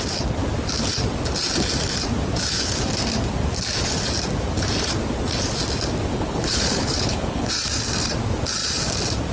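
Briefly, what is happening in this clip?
Heljestrand MK No. 4 straight razor scraping through lathered stubble on the first pass.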